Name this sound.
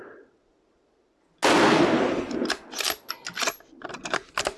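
rifle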